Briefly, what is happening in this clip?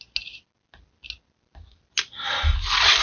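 Solder and flux crackling and spitting in small, irregular clicks as a soldering iron melts solder onto a rivet on a steel lantern plate.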